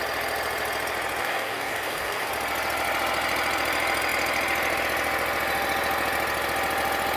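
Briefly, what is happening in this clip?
2011 John Deere Z710A zero-turn mower's Kohler Command engine running steadily at idle.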